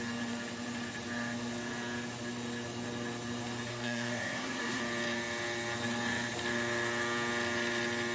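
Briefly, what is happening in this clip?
High-speed router spindle on an AOKE CNC cutting table milling E-flute corrugated board: a steady machine whine with several tones over a hiss.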